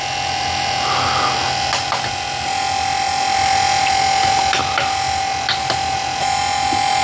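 A steady high-pitched whine over a low hum, with a few light clicks: a pair about two seconds in and several more close together later on, which fit remote control buttons being pressed to move through the DVD menu.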